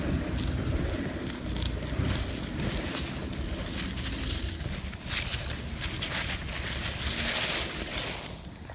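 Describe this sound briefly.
Scuffing and rustling in sand and dry fallen leaves, from footsteps and a magnet dragged along the ground, with scattered light clicks.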